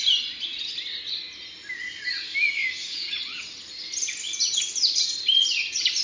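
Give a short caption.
A dense chorus of small birds chirping and twittering without a break, many short quick calls overlapping.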